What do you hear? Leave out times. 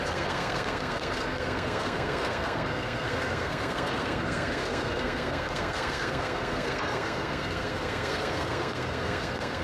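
Freight train wagons loaded with open-top containers rolling steadily past at close range, wheels clicking over the rail joints.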